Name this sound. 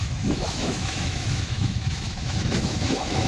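wind noise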